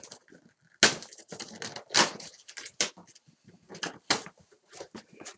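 Cardboard shipping box being pulled open and handled: irregular scraping, rustling and knocking of the cardboard flaps, with a sharp knock about half a second in.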